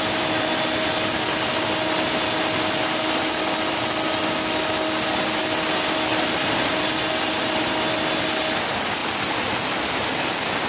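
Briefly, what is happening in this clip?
Ingersoll Rand air compressor running.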